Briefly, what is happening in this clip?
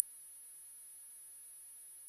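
Pure sine-wave test tone at 10,203 Hz, a single high-pitched whistle held steady without change.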